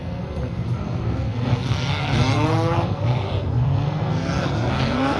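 A pack of off-road racing buggies at full throttle on a dirt track, several engines running together. Their pitch climbs repeatedly as they rev up through the gears, loudest about halfway through.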